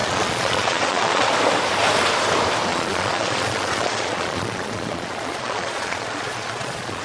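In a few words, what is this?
ocean waves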